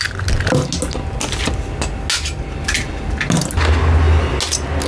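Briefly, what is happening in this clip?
Kitchen egg handling.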